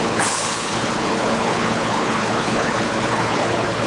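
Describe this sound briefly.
R160 subway car standing at the platform, its air-conditioning and auxiliary equipment running with a steady hum and whir.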